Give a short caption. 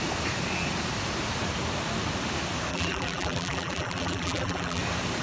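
Small waterfall pouring over boulders into a rock pool: a steady rush of falling water.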